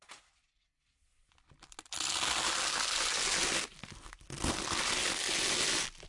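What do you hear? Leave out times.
Hook-and-loop (Velcro) strips being peeled apart.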